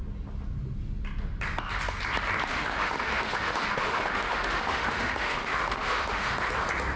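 Applause from a small audience and panel, breaking out about one and a half seconds in as a dense patter of many hands clapping.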